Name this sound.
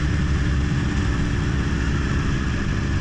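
motorcycle engine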